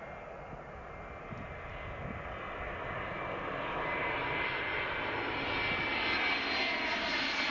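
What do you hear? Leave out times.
Airbus A320-family airliner on final approach with its gear down, jet engines passing low overhead.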